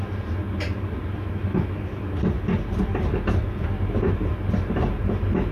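Irregular light metallic clicks and taps, about ten of them starting about half a second in, from small brass and steel parts of a model wobbler steam engine being handled and fitted together by hand, over a steady low hum.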